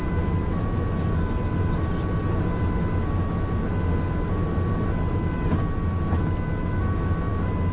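Two-tone emergency siren switching back and forth between two pitches, each held about half a second, heard inside the cabin of the responding van over the steady low rumble of its engine and tyres at motorway speed.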